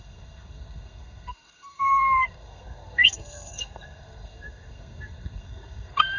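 Young macaques calling three times with short high-pitched cries: a level coo about a second in, a louder squeal rising steeply in pitch just past the middle, and a brief coo near the end, over a low steady rumble.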